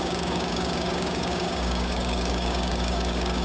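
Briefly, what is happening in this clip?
Film projector running: a steady low hum and hiss with a few faint ticks.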